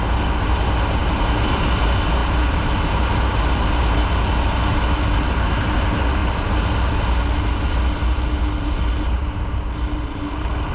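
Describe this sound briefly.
Motorcycle under way on the road: steady engine and wind noise.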